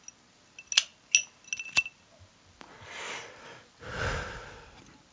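Four quick, sharp clinks in about a second, like small hard objects knocking together, followed by two soft hissing rushes of noise.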